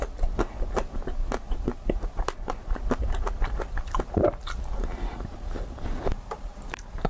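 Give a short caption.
Chocolate-coated ice cream bars being bitten and chewed, the chocolate shell crunching and crackling in dense, irregular clicks throughout.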